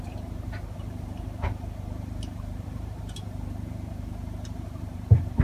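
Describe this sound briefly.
A steady low mechanical hum, like a running motor.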